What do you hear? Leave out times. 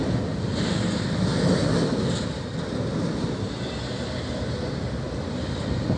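Freight train container well cars rolling past: a steady rumble of steel wheels on rail, with scattered sharp clicks and clanks from the wheels and couplings.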